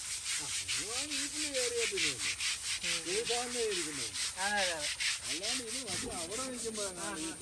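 Rhythmic scrubbing of an elephant's hide during its bath, quick scraping strokes about four to five a second.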